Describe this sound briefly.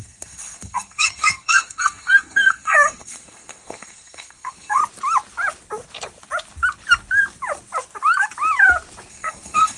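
Young Airedale Terrier puppies squeaking and whimpering in short, high, wavering cries.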